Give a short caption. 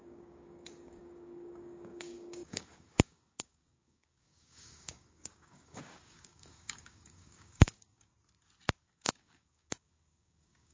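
Wood campfire popping and snapping.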